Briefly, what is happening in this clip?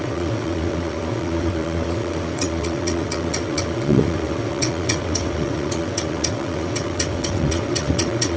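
Steady mechanical hum of rooftop air-conditioning outdoor units running, with two constant tones.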